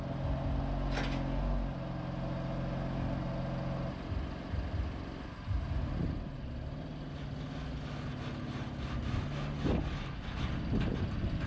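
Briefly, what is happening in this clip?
BMW M3's twin-turbo inline-six running at low revs, rising and falling as the car creeps slowly up the steel ramps of a car-hauler trailer, with a few sharp clicks along the way.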